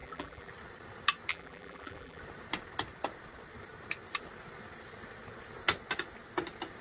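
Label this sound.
utensil clatter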